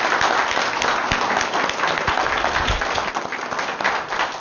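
Applause: a crowd of people clapping in a meeting chamber, a dense patter that starts to taper off near the end.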